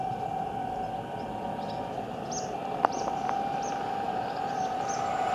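Steam locomotive 60163 Tornado, an LNER Peppercorn A1 Pacific, approaching at speed. Its rumble grows louder under a steady tone. A single sharp click comes about two and a half seconds in.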